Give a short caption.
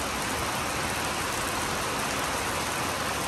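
Steady rain falling, an even hiss of drops hitting the ground and leaves.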